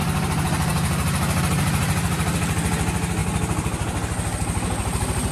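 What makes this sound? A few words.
boat engine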